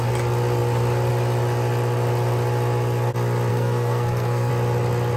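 Nespresso capsule machine's pump running steadily while it brews a shot of coffee into the cup, a loud even hum with one brief click about three seconds in.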